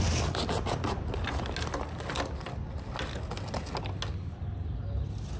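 Mussel and clam shells clicking and clacking against each other and on a wooden board as they are laid out by hand, with some plastic bag rustling. The clicks come irregularly, a few to several a second.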